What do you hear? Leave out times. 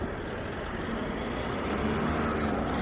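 Steady outdoor city street ambience: an even low rumble of distant traffic and town noise.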